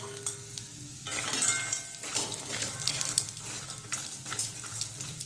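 Dried ramda bori dumplings frying in a little oil in a steel wok with a light sizzle, stirred by a wooden spatula that scrapes across the pan in repeated strokes.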